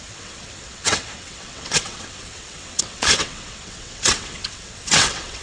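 A hand-held cutting tool slashing through leafy brush and stems: about six sharp chops roughly a second apart, starting about a second in, the last one a longer rustling swish through the leaves.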